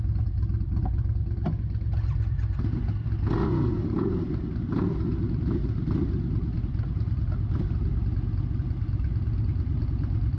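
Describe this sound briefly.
Harley-Davidson V-Rod motorcycle's V-twin engine running as the bike is ridden.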